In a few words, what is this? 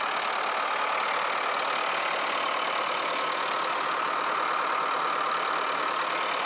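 tractor engine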